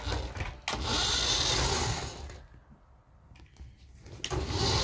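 Small battery-powered remote-control toy car driving over a tile floor: its little electric motor whirring with the hiss of plastic wheels on the tiles, in two runs with a short pause in between.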